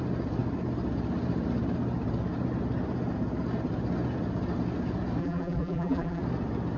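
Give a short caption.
Troy-Bilt Bronco automatic riding lawnmower running steadily while mowing and shredding light leaves.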